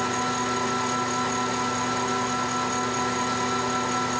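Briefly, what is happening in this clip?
Metal lathe running steadily, its drive giving an even whine of several steady tones, while a diamond-shaped insert takes a slow-feed turning cut on a metal part.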